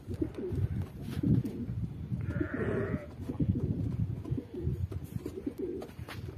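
Penned pigeons cooing, with a single bleat from the goats and sheep about two and a half seconds in, over wind buffeting the microphone.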